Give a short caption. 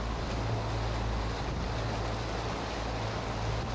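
Yamaha 115 outboard motor driving a small boat at speed: a steady engine drone under wind buffeting the microphone and the rush of water from the wake.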